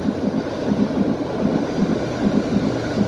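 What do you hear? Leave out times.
Berlin U-Bahn train passing close by. A rumble builds as it approaches.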